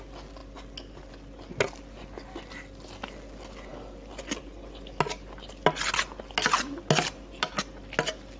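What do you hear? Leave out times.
Metal spoon scraping and clinking against a stainless-steel tray while scooping up rice.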